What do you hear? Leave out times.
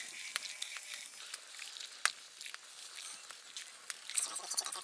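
Wooden spoon stirring in a stainless steel saucepan of hot sodium hydroxide solution, with scattered sharp clicks and knocks of the spoon against the pan over a faint hiss.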